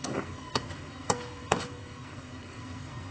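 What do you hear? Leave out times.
Squid and vegetables sizzling in a hot pan as they are stir-fried, with a cooking utensil clacking and scraping against the pan many times at an irregular pace.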